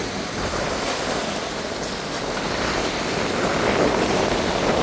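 Ocean surf washing in over a rocky shore, with wind on the microphone; the wash grows louder about halfway through.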